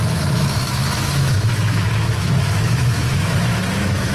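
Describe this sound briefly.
Demolition derby cars' engines running and revving loudly, several at once, their pitch rising and falling.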